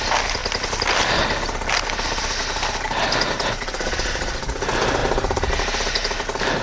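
Paramotor's two-stroke engine running steadily with a fast, dense pulsing beat.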